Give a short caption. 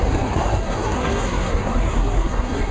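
Freight train's tank cars rolling past at close range, a steady rumble of steel wheels on rail that holds at one level throughout.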